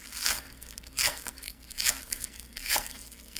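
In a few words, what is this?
knife chopping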